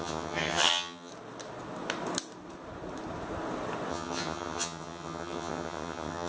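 Small sharp clicks and taps of steel tweezers and fingers on a smartphone's plastic frame and parts as it is taken apart, about seven of them scattered through, the loudest a short rattle a little over half a second in. Steady background noise underneath.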